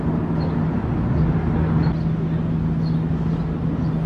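Steady hum of a heavy road-works machine's engine over street noise, with a few faint high chirps.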